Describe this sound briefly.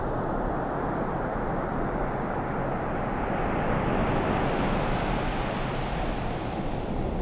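Ocean surf breaking and washing up a sand beach: a continuous rush of waves.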